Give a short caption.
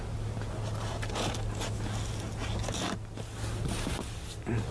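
Scissors cutting and scraping at a cardboard box, with scattered sharp snips and crackles of cardboard.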